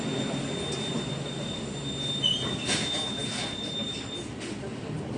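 Cabin noise of a moving double-decker bus: a steady low rumble of engine and road, with a thin high whine held until about three-quarters through and a few light rattles.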